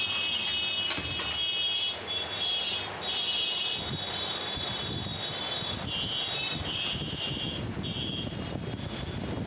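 Steady background noise, with a high-pitched several-toned sound that comes and goes over it and a rougher low rumble from about halfway through.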